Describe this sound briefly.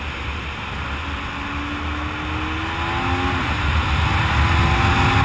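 Sport motorcycle riding at speed.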